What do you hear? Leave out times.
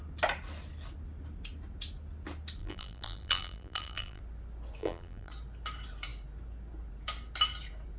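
Metal chopsticks and spoon clinking and scraping against ceramic bowls and plates while eating, in many short, irregular clinks, some with a brief ring.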